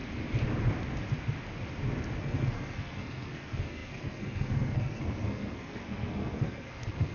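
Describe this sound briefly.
Steady rain with thunder.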